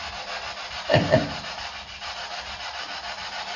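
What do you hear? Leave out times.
Steady low hiss.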